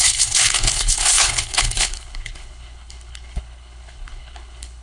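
Hockey card pack wrapper crinkling as it is torn open, for about two seconds, followed by a few faint clicks of the cards being handled.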